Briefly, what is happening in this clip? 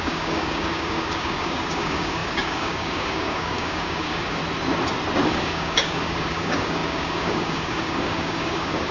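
Running sound inside a JR Central 313 series electric motor car, KuMoHa 313-310, travelling at speed: a steady hum over the noise of the wheels on the rails.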